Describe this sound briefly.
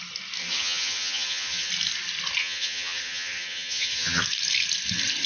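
A bathroom sink faucet running into the basin.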